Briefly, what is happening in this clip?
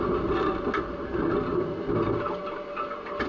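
A tram hits a car turning across its tracks.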